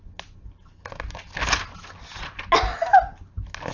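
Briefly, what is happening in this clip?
Sheets of drawing paper rustling and crinkling in several short bursts as they are handled and turned over.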